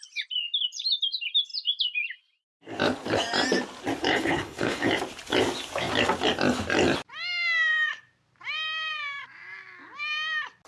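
Pigs grunting, with piglets suckling at a sow, make up the loudest stretch in the middle. Before it come high, thin chirps. After it come three clear calls, each rising and falling in pitch, then a noisy stretch with quick high chirps repeated over it.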